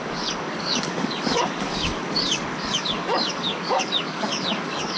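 Domestic chickens clucking, with a steady run of short, high chirps and a few louder calls about one and a half, three and a quarter, and four seconds in.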